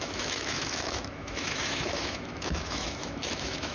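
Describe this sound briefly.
Tissue paper rustling and crinkling as a sneaker is unwrapped from its cardboard shoebox, with scattered knocks and bumps from the box being handled.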